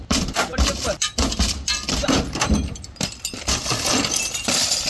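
Truck windscreen glass breaking, with shattered pieces clinking and falling in a quick, irregular run of sharp cracks and clinks.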